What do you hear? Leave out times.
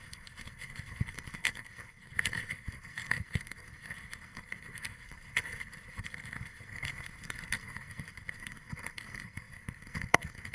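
Mountain bike rolling along a dirt singletrack trail: steady rolling noise with scattered sharp rattles and knocks from the bike as it goes over bumps, several in quick clusters.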